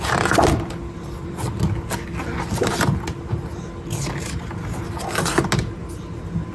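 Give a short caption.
Pages of a spiral-bound paper desk calendar being turned by hand: faint, scattered paper rustles and flicks.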